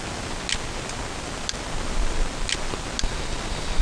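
Four sharp computer mouse clicks, about a second apart at first and the last two close together.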